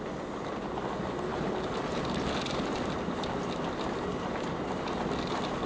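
Vehicle cabin noise while driving a rough, stony green lane: steady engine and tyre noise, with a constant run of small knocks, rattles and crunching as the tyres roll over loose stone.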